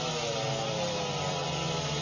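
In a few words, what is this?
chainsaw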